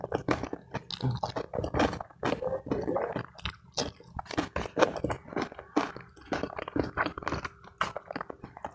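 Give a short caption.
A person chewing and crunching food close to clip-on microphones: a dense, irregular run of crackly clicks and crunches.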